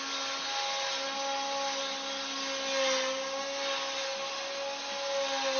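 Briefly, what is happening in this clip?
Electric motor of a woodworking power tool running continuously with a steady whine.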